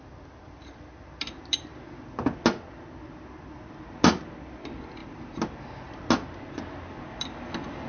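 Steel combination wrench clinking against a nut and the transmission parts as a nut inside an open Harley shovelhead four-speed transmission is tightened with short swings: a string of irregular sharp metal clicks, the loudest about four seconds in.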